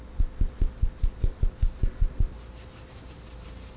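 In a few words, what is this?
flour sieve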